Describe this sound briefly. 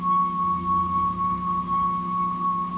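Long sustained ringing of a metal meditation instrument: a steady low hum with a clear higher tone above it, pulsing slowly as its tones beat against each other. No fresh strike.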